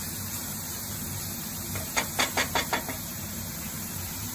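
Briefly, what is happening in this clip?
Onion, garlic and ginger masala paste frying in oil in a kadai with a steady, gentle sizzle as it is stirred, at the stage where the oil begins to separate from the masala.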